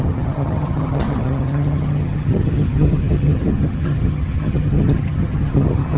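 Diesel engines of a large excavator and a dump truck running at a distance, a steady low rumble, with wind buffeting the microphone.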